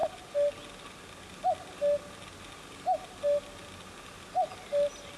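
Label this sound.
cuckoo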